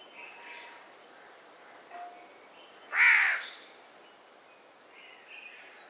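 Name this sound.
crow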